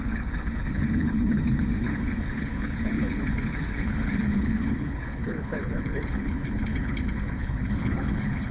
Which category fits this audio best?
Soundscapes > Nature